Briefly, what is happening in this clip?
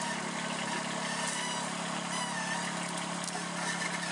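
Small Kubota B7001 diesel tractor engine running steadily under load as it hauls the hoist cable through the pulley.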